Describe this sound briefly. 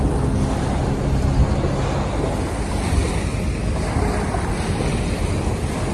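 Small bay waves lapping and breaking on a sandy, pebbly shore, with steady wind noise on the microphone.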